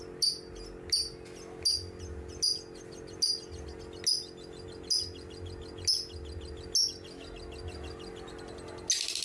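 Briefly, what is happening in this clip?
Lovebird calling.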